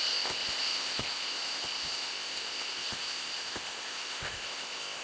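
Steady high-pitched drone of forest insects, with a few faint footfalls and rustling on a leafy dirt trail.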